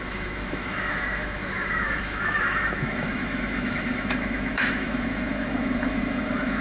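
A crow-like bird cawing a few times in quick succession, then a single sharp click about four and a half seconds in, over a low steady hum.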